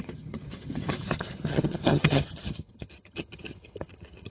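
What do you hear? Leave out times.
Handling noise on a phone's microphone as it is held at a window.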